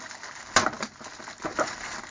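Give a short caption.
Bubble wrap and packing tape being handled and pulled open: plastic crinkling and rustling, broken by many sharp crackles.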